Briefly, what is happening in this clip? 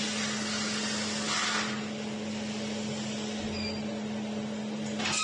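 Steady low electrical hum over room noise, broken by two brief rustling noises.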